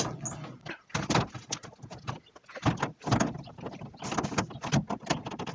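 Hand ratchet with a number 3 Phillips bit clicking in short, irregular runs of sharp clicks as it backs out screws.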